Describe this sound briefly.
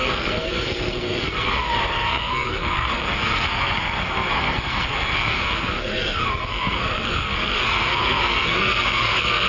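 BMW E36 M3's straight-six engine revving up and down hard, heard from inside the cabin, with the tyres squealing in long wavering stretches as the car drifts.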